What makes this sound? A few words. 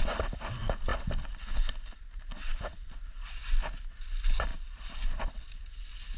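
footsteps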